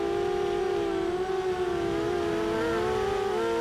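ImmersionRC Vortex racing quadcopter's brushless motors spinning Gemfan 5x4 propellers, a loud whine of several close pitches that waver together with the throttle and climb near the end.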